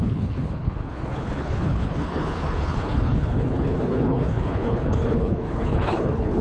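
Steady jet noise from a Boeing 747's four turbofan engines as it flies overhead, mixed with wind buffeting the microphone.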